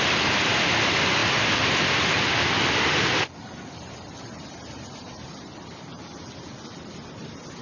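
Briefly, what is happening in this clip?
Heavy cloudburst rain falling, a loud, steady rush of hiss.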